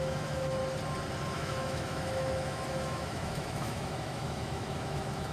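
Steady engine and road rumble heard inside the cab of a vehicle driving along a highway.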